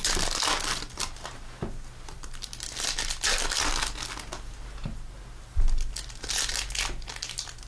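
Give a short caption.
Hands tearing open a Panini Prizm retail basketball-card box and crinkling and ripping its foil packs, in irregular bursts of tearing and crinkling.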